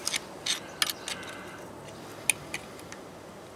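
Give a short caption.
Light metallic clicks and scrapes from a thin steel hand tool being worked between the camshaft lobes and valve buckets of a BMW K75 cylinder head during valve clearance adjustment.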